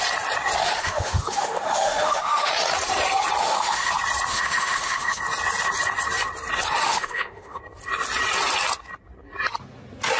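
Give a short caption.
Dozens of glass marbles rolling and clicking against each other down a zigzag wooden popsicle-stick track, poured from a plastic toy truck's bin.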